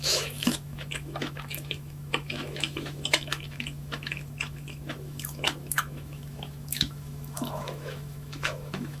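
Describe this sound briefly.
Close-miked biting and chewing of a strawberry-topped whipped-cream donut and fresh strawberries: many irregular wet mouth clicks and smacks. A steady low hum runs underneath.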